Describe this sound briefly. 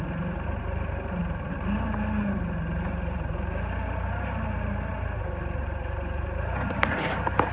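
Allis-Chalmers rough-terrain forklift engine running under load, its pitch rising and falling as it works against a heavy truck body.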